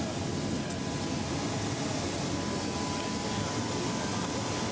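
Steady loud rumble of a parked jet aircraft's turbines, with a thin high whine held on one pitch throughout.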